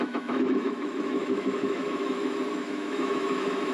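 Warco WM180 mini lathe running under cut, its tool turning down aluminium stock: a steady mechanical drone with a rough cutting edge, with a few short clicks in the first half second.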